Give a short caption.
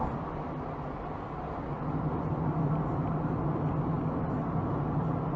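Road and engine noise of a moving car, heard from a dash cam inside the cabin.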